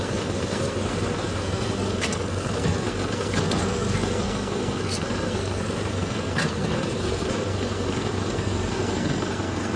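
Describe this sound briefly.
Mahindra 575 DI tractor's four-cylinder diesel engine running steadily, heard from the driver's seat close to its upright exhaust.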